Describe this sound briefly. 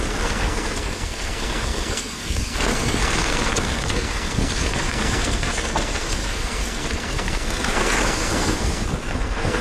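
Wind buffeting a GoPro's microphone on a fast mountain-bike descent, mixed with knobby tyres rolling over a dirt and gravel trail and the bike rattling over bumps. The noise is loud and rushing, with brief lulls a few times.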